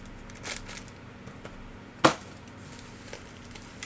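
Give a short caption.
Bowman's Best trading-card pack wrappers and box wrapping crinkling and tearing as they are handled and opened by hand, in irregular bursts.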